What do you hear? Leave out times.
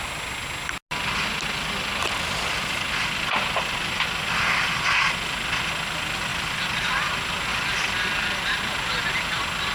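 Steady rushing noise of a large chemical train fire burning at a distance.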